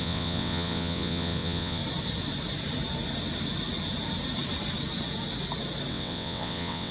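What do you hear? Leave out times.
A steady, high-pitched buzzing chorus of insects in the trees.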